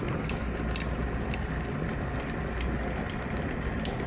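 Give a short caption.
Handheld garment steamer running, a steady hiss of steam over a low hum.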